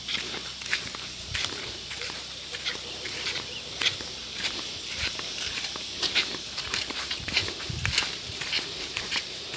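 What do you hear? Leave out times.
Footsteps of several people in sandals walking on a dirt trail, a steady walking rhythm of short scuffs over a faint constant high hiss, with a few soft low thumps.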